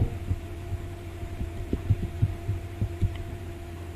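A pause with no speech: a steady low hum in the background and a few faint, soft low knocks scattered through it.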